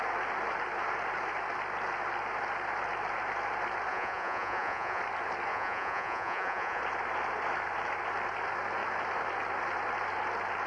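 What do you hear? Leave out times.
Theatre audience applauding steadily, a dense, even clapping that neither builds nor fades.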